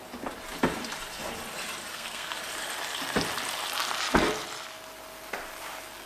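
Chicken breast sizzling in a hot pan just lifted from the oven, with a few sharp knocks of the pan and the oven door, the loudest near the end. The sizzle stops about four and a half seconds in, leaving a faint steady hum.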